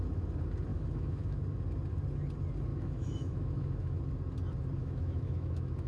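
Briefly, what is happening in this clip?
Cabin noise inside an Airbus A220 from a window seat: the steady, loud low rumble of its Pratt & Whitney PW1500G geared turbofan engines and the airflow during the landing.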